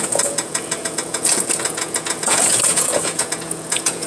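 Large pot of chicken and vegetable soup simmering, bubbles popping in a quick, irregular crackle of small clicks over a faint steady hum.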